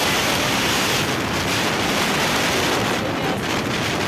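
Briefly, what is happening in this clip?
Loud, steady wind rushing over the microphone of a phone mounted on a moving motorcycle, mixed with the bike's road and engine noise.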